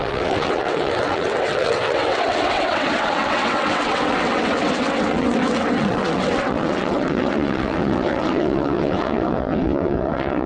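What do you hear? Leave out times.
F-22A Raptor's twin Pratt & Whitney F119 turbofan jet engines, loud as the fighter flies past in a climb.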